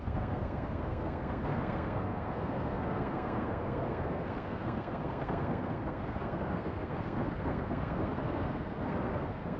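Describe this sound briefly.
Steady wind noise buffeting the microphone of a camera mounted on a moving bicycle.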